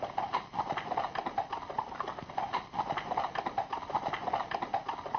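Rapid, irregular clatter of knocks, several a second.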